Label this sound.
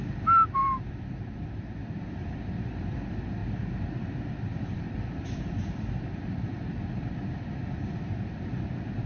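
whistling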